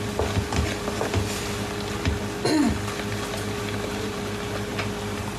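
Plastic spatula stirring chicken and tomato in a non-stick frying pan: light scrapes and taps against the pan over a steady hum. One louder, brief sound with a falling pitch comes just under two and a half seconds in.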